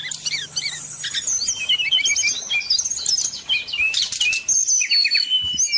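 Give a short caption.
Brown-chested jungle flycatcher (SRDC) singing in its combative 'fighting' mode.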